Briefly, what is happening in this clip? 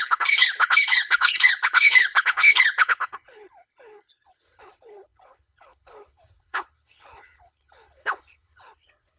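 A pair of grey francolins (teetar) calling.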